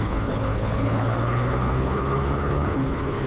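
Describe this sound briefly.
Honda XR250 Tornado's single-cylinder four-stroke engine heard onboard at racing speed, the engine note climbing as it accelerates through the gears and dropping as it slows for corners, again and again, over steady wind rush.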